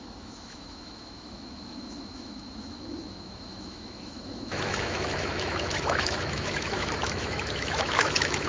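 Flowing river water: a faint, even rush at first, which becomes suddenly louder and more crackly about four and a half seconds in, as of water running over a shallow riffle.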